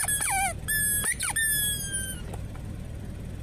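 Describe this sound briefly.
Objects crushed one after another under a car tyre: a run of high squeaks falling in pitch early on, a loud crunch.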